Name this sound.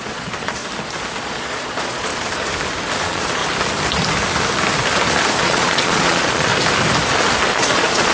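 rain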